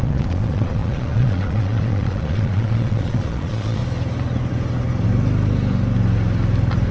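A vehicle's engine droning steadily inside the cab with road noise while driving slowly on a dirt road. About five seconds in, the engine note rises a little and gets slightly louder as it takes more throttle.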